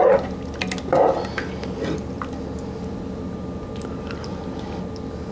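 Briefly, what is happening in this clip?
Metal ladle serving thick meat stew onto rice: two soft wet plops.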